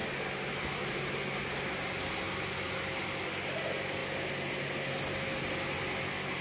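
Machinery running steadily with a low engine-like hum and a constant hiss over it, with a brief knock of a carton being handled shortly after it starts.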